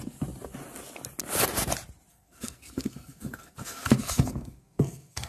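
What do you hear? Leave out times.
Close handling noise from hands turning and squeezing a sneaker: irregular taps, knocks and rubbing.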